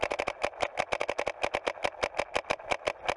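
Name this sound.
paintball marker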